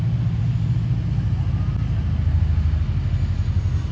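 Wind buffeting the microphone, a steady low rumble that flutters unevenly, with a faint hiss above it.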